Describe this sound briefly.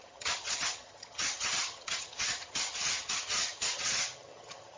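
Plastic Rubik's cube layers being turned by hand.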